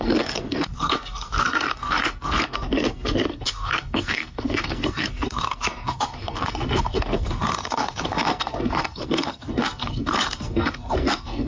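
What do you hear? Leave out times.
Chewing and crunching of dry chalk: a dense, unbroken run of gritty crunches and crackles.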